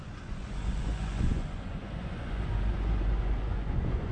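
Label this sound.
train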